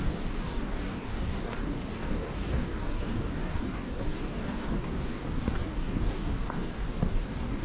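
Crickets singing in a steady high-pitched chorus over a constant low rumble of wind, with scattered soft taps.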